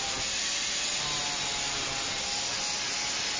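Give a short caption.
Electric angle grinder with a flap disc running continuously while grinding the steel knife blank cut from a circular saw blade.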